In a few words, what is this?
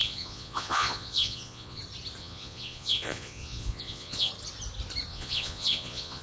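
birds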